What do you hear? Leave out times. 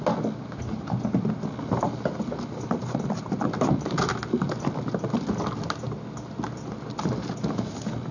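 Six-week-old kittens scampering and tussling on a hardwood floor: an irregular patter of small paws, with light thumps and taps throughout.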